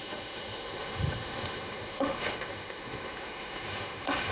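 Pan of freshly added vegetables sizzling softly on the stove while a wooden spatula stirs them, knocking against the pan twice, about two seconds apart.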